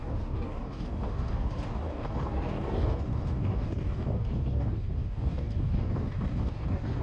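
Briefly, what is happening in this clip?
Wind buffeting an action camera's microphone on a mountain bike riding a dirt trail, with a steady low rumble and many small clicks and rattles.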